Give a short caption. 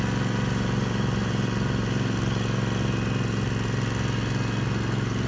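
Engine of a Spider remote-controlled slope mower running steadily at an even pitch as it mows a grass bank.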